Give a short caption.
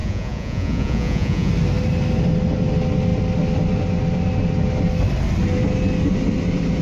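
Excavator diesel engine running steadily under hydraulic load.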